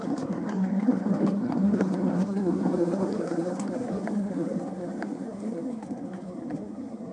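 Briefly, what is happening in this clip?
Miniature railway train rolling past on ground-level track: a steady rumble of small wheels with light irregular clicks over the rail joints.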